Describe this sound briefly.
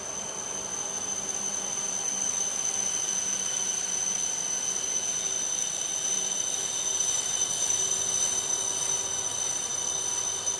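E5 series Shinkansen train pulling into the platform and slowing, a steady rumble with high-pitched wheel and brake squeal on top.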